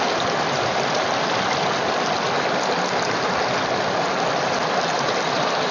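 Stream water rushing steadily, a constant even rush with no change.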